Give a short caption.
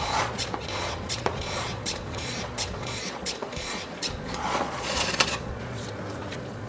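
Grease gun being pumped into a cone-type wheel bearing packer, forcing grease through a tapered roller wheel bearing.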